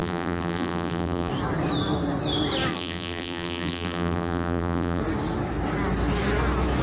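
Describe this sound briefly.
Honey bees buzzing faintly as they fly in and out of the hive entrance.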